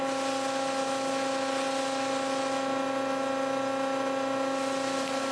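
Lumber stacker's fault alarm sounding one steady, unbroken tone: the stick-sensing system has flagged a missing stick on the stick distribution chains.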